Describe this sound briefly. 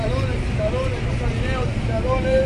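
City street noise: a steady low traffic rumble, with people talking in the background.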